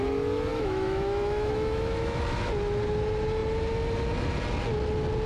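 High-revving vehicle engine accelerating hard through the gears: the pitch climbs steadily and drops back at each upshift, three times, about a second in, near the middle and near the end.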